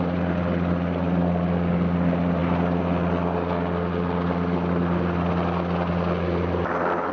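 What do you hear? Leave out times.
MH-60 Seahawk helicopter running.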